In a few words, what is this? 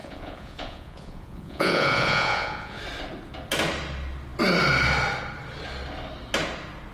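exhalation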